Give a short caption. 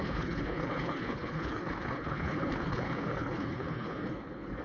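Motorcycle on the road.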